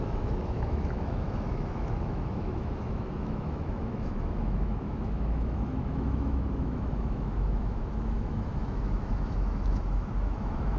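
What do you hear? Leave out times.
City road traffic as a steady low rumble.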